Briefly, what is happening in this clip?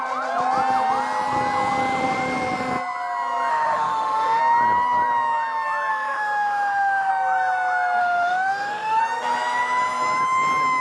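Several fire engine sirens sounding at once from trucks passing in a line.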